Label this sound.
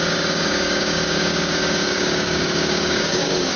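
diesel engine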